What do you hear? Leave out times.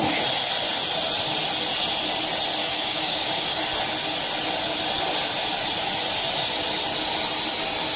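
Central vacuum hose and wand sucking air with a steady rushing hiss while a cat's fur is pressed against the open nozzle.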